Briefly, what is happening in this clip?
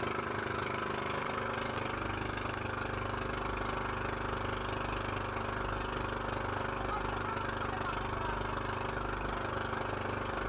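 Engine of an outrigger motorboat running steadily under way, with spray and wind rushing past the hull.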